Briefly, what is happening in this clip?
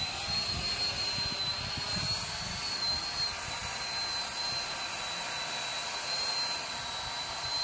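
A motor runs steadily with a high whine whose pitch wavers slightly, over an irregular low rumble.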